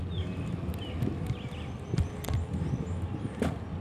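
Steady low road and running rumble of the vehicle carrying the camera, with a faint hum, broken by several sharp rattling knocks, the loudest near the end, and a few short high chirps in the first two seconds.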